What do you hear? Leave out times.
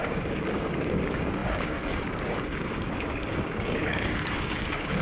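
Bicycle tyres rolling through wet slush and gravel, with wind buffeting the microphone in a steady low rumble.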